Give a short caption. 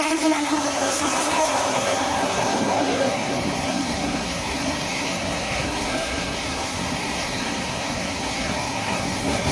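Passenger train running through a station at speed.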